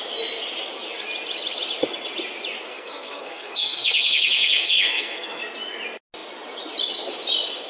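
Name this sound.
bird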